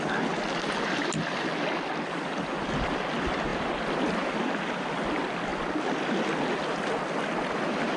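Tidal current swirling and lapping around a drifting sea kayak, a steady watery hiss. A sharp click comes about one and a half seconds in and a dull knock near the end.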